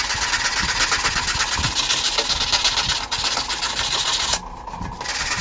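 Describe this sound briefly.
A power tool runs in stretches, stopping briefly several times.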